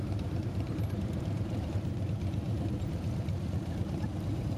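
Many motorcycle engines running together as a column of bikes rolls past at low speed, a steady low rumble with no single engine standing out.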